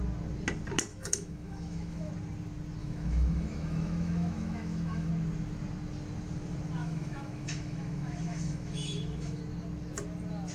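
Steady electrical hum from a mains-powered circuit board with its transformers and fluorescent-lamp choke, broken by a few sharp clicks: the power switch being turned on about half a second in, and later relays clicking as the microcontroller switches power-factor correction capacitors in and out.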